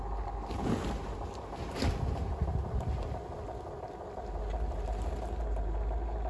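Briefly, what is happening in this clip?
Garden-railway model diesel locomotive running.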